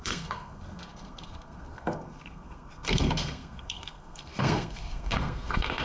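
Metal tool clinks and a few sharp knocks as the distributor is loosened and worked free of a race car engine, the loudest two about three and four and a half seconds in.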